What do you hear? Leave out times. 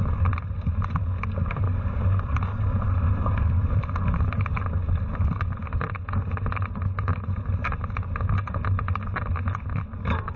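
Mountain bike riding over a rough, rocky dirt trail, heard through a handlebar-mounted camera: a steady low rumble of wind and vibration on the microphone, with frequent knocks and rattles as the bike jolts over rocks and ruts.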